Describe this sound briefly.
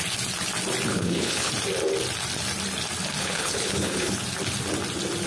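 Cumin seeds and sliced onion sizzling in hot oil in a kadhai, a tadka being fried. The steady crackling frying hiss starts suddenly and holds throughout.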